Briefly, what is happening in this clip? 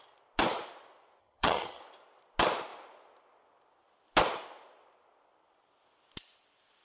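Handgun shots fired one at a time.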